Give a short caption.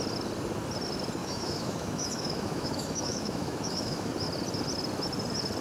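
Steady rushing noise of wind on the microphone.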